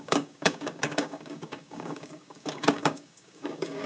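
Irregular clicks and knocks of a plastic rubber-band loom and its crochet hook being handled and moved about.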